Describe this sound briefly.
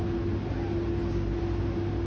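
Electrolux tumble dryer running with a duvet tumbling in its drum: a steady hum with a constant low tone, and an occasional faint tick.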